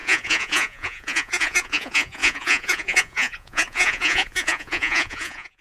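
Ducks quacking in a quick, dense run of repeated calls, several a second, that stops shortly before the end.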